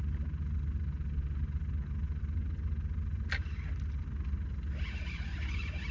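Steady low rumble of wind buffeting the microphone on an open boat, with a short sharp tick about three seconds in and a busier, higher chattering that joins near the end.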